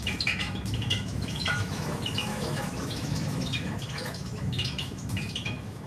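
Potatoes frying in oil in a wok over a gas burner: an irregular crackling sizzle, with a low steady hum underneath.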